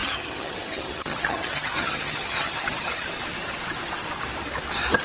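Steady rush of a rocky river stream, with a few faint knocks.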